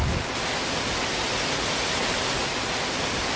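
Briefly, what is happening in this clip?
Steady, even outdoor hiss.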